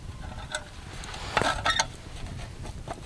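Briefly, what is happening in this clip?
Wood campfire crackling, with irregular sharp snaps and pops over a steady low rumble.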